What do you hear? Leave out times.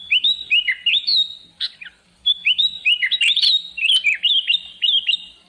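Sooty-headed bulbul (kutilang) singing in rapid, chattering runs of quick repeated notes.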